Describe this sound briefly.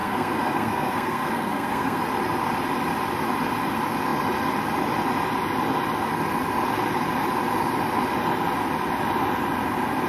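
Small gas torch running on kitchen LPG, its flame blowing with a steady hiss as it melts gold in a crucible.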